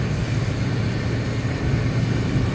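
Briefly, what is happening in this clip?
Steady road noise heard inside a car cruising at highway speed on wet pavement: a low, even hum of engine and tyres with the hiss of water under the wheels.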